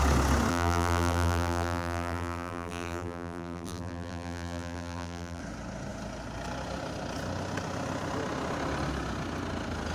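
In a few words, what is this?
tractor engine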